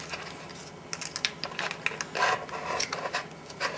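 Foil-laminate MRE retort pouch being cut open across its top, a string of small snips and crinkling rustles starting about a second in.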